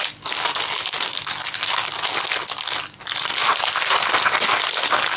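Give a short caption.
Clear plastic zip-lock bag crinkling and crackling as hands turn it over and work at it, with a couple of brief pauses.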